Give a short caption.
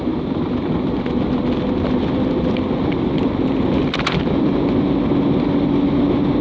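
Inside a moving vehicle's cabin: the engine running and the tyres rumbling steadily over a rough, unpaved dirt road, with a few sharp knocks from the bumpy surface.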